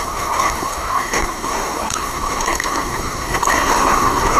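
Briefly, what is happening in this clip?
Haibike Sduro electric mountain bike running fast down a dirt forest trail: steady tyre noise with the bike rattling and clicking over bumps.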